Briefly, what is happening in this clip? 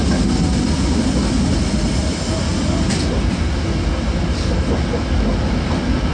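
Hankyu Kyoto Line train running at speed, heard from inside the car: a steady rumble of wheels on the rails.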